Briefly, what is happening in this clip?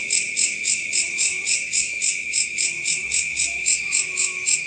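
Night insect chorus.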